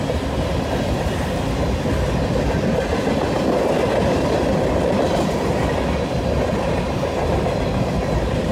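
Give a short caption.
Freight train of covered hopper cars rolling steadily past: the continuous noise of steel wheels running on the rails, with clicking over the rail joints.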